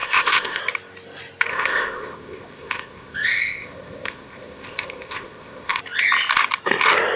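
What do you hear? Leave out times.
Plastic Rubik's 3x3 cube being turned quickly by hand: runs of clicking and rattling as the layers snap round, broken by short pauses between sets of moves.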